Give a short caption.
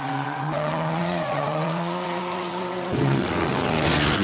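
Hyundai Genesis Coupe drift cars sliding sideways, engines revving hard and swinging up and down in pitch over the hiss and squeal of tyres spinning into smoke.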